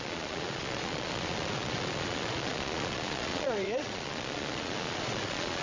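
Water pouring over a low-head dam spillway, a steady loud rush.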